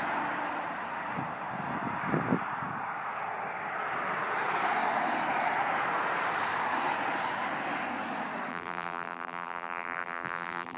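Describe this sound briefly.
Road traffic passing close by: tyre and engine noise of vehicles swelling and fading in slow waves.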